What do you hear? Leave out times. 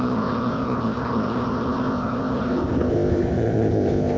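A drain jetter running at high pressure as its jetting hose works in a blocked drain.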